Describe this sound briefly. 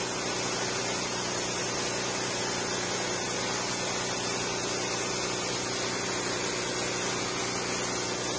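Small 6.5 hp petrol engine running steadily at a constant speed, driving a rice-husk grinding machine.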